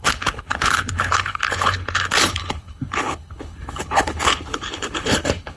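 Paper and cardboard packaging rustling and crinkling as a small white drawer-style gift box is slid shut and handled among tissue paper, with several sharp crinkles.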